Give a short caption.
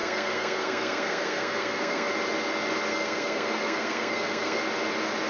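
Canister vacuum cleaner running steadily.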